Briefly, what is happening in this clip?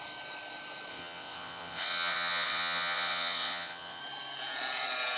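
CNC spindle running a small 0.8-module involute gear cutter with a steady high whine, broken by four loud ringing cutting passes as the cutter cuts teeth into a brass gear blank.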